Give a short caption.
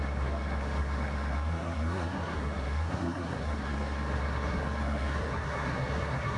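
Bernardini Tamoyo tank's diesel engine running loud and steady, its speed stepping up and down several times as it is revved.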